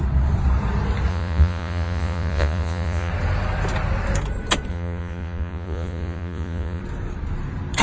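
Low rumble and a few sharp clicks inside a Ferrari 599's cabin. Near the end a starter motor begins cranking the car's V12.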